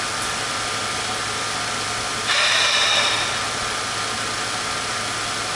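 A quiet room with a steady low hum, broken about two and a half seconds in by one short, breathy exhale from a person, lasting about half a second.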